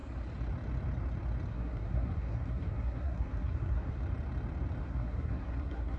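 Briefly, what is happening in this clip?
Mack LR front-loader garbage truck working its hydraulic arms to dump a container over the cab. Its engine revs under load, with a whine that rises and falls, and sharp bangs come from the container.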